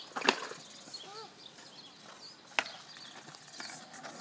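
Skateboard rolling on a concrete path, its wheels clacking sharply twice over joints in the path, about half a second in and again near three seconds in. A few faint chirp-like calls sound in the background.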